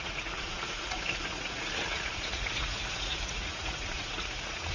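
Balushahi dough rounds deep-frying in hot oil in a wok: a steady, soft sizzle with faint crackles.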